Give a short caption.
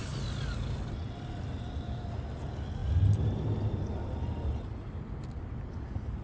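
Brushless-motored Traxxas TRX-4 Sport RC truck driving on pavement.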